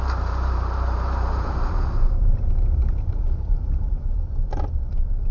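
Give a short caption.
Road traffic.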